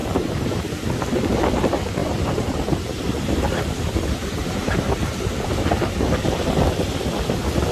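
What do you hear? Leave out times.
Strong wind buffeting the microphone, a dense, gusting rumble, with the hiss of surf and rain beneath it.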